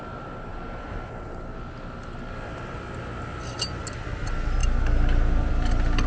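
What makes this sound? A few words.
air conditioner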